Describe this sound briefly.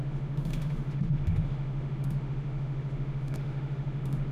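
Scattered clicks of a computer mouse and keyboard while working software menus, a few sharper taps among them, over a steady low hum.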